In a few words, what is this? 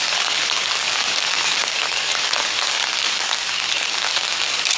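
rain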